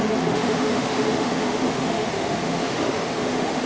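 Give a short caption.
Steady roar of a commercial kitchen's gas burner and extractor fan, an even rushing noise with a faint low hum running through it.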